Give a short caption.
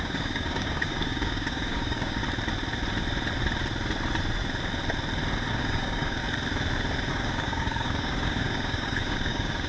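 Adventure motorcycle ridden along a dirt forest track: the engine runs steadily under way, mixed with road and gravel noise.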